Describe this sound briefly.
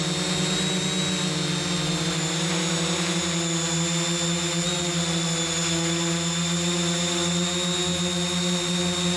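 3DR X8 coaxial octocopter's electric motors and propellers droning steadily, heard from on board the aircraft, with a high electric whine over the buzz. The pitch wavers briefly a few times as the motors change speed to hold position.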